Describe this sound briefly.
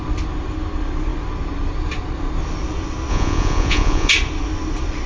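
Circulation pump of a Laddomat 21 wood-boiler charging unit running with a steady low hum. A few faint ticks sound over it.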